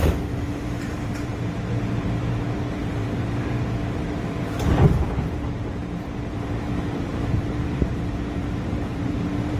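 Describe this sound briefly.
Inside a JR East 205 series 1100 subseries motor car: a brief high sound early on.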